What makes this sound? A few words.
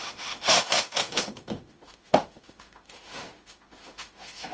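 impact driver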